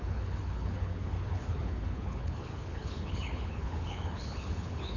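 Steady low rumble with short, high bird chirps starting about three seconds in.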